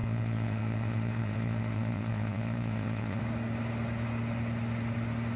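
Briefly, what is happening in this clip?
FK9 ultralight aircraft's engine and propeller running steadily in flight, heard from inside the cockpit as a loud, even drone with airflow noise.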